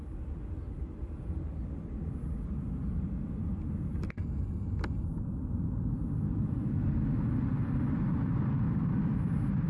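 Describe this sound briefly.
Boeing 737-800's CFM56-7B turbofan engines at takeoff power as the jet climbs out and banks away.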